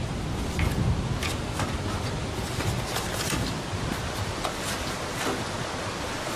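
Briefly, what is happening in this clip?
Paper and card being handled: a photograph slid into a cardboard folder, giving about half a dozen short sharp rustles and taps.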